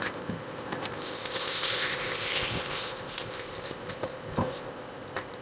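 A sheet of calligraphy paper rustling and sliding as it is pulled up across the table, with a few light taps and one sharper knock near the end.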